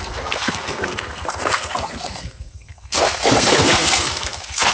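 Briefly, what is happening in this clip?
Shallow pond water splashing and sloshing as people wade and plunge bamboo cone fish traps (polo) into it, with repeated sharp splashes.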